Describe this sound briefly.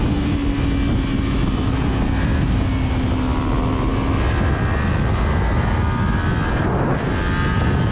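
Kawasaki Ninja 250R parallel-twin engine through an aftermarket WRX exhaust, heard from the saddle at riding speed under heavy wind noise. The engine note holds, drops away and climbs again several times as the throttle is rolled on and off through the bends.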